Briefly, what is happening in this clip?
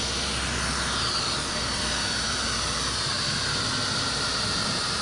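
Small camera quadcopter drone flying, its four propellers giving a steady high whine over a broad hiss, the pitch shifting a little as it manoeuvres.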